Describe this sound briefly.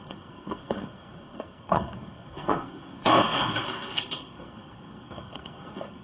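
Baking tray and pretzels knocking and clinking against a ceramic plate as the pretzels are set down, in a few scattered knocks.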